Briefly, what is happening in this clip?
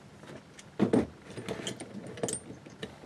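Steel V-block and its screw clamp being handled on the bench as a brass disc is clamped in it: scattered metallic clinks and knocks.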